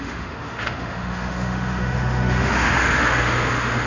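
A car driving close past: a steady engine hum from about a second in, with tyre noise that swells from about halfway through and then fades.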